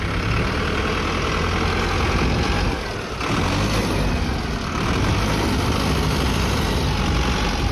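Mahindra Arjun Novo 655 DI tractor's four-cylinder diesel engine running at idle, swelling louder a couple of times.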